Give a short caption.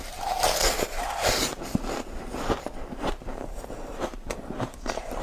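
Close-miked bite into a piece of molded foam ice.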